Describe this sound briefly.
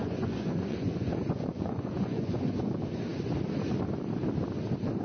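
Loud, steady rushing of a fast-flowing river churning into white water, an even roar with no breaks.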